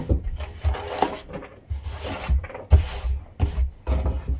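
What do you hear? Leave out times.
Irregular knocks and scrapes of a cleaver and round wooden chopping board on a stainless-steel counter as shredded cabbage is scooped off and the board is moved and handled; no steady chopping rhythm.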